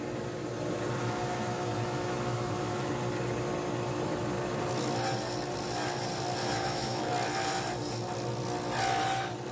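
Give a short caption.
A small pen-turning lathe runs with a steady motor hum while a hand-held turning tool cuts a spinning resin pen blank, scraping irregularly as it throws off plastic shavings.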